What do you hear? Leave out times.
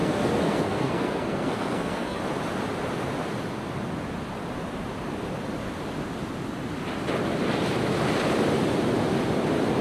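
Ocean surf.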